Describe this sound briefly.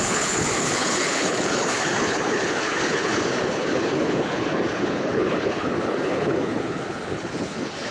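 Regional jet with two tail-mounted turbofan engines passing low overhead on final approach.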